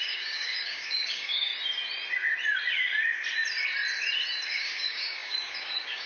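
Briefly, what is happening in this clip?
Many birds singing and chirping at once: a dense, continuous chorus of overlapping short calls.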